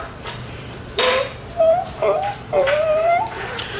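A few short, high-pitched whimpering vocal sounds whose pitch wavers up and down, starting about a second in.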